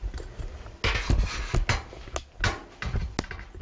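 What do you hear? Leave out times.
Scattered clicks and clinks of utensils and dishes while ribs are being eaten.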